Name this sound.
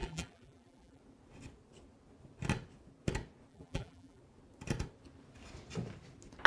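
chisel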